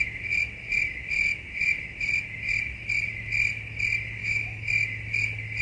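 Cricket chirping steadily in an even rhythm, about two and a half chirps a second.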